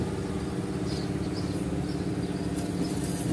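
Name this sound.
engine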